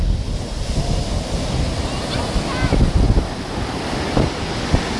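Rough storm surf breaking and washing up a sandy beach, with wind buffeting the microphone in a steady low rumble.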